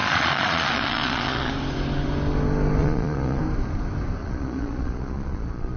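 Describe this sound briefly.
Porsche 911 on a flooded track.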